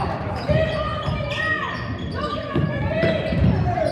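A basketball being dribbled on a hardwood gym floor, a series of low bounces, under the voices of players and spectators in the hall.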